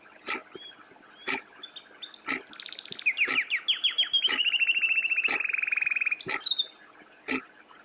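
Sharp ticks evenly spaced once a second, like a clock ticking, with short high chirps between them. About a third of the way in, a rapid high trill starts, falls slightly in pitch and holds for about three seconds.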